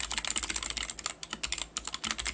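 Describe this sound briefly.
Fast, continuous typing on a HANSUNG TFG ART mechanical keyboard with Outemu "Snapspring" switches, tape-modded and with PBT Pudding keycaps: a dense run of key clicks with a few brief pauses.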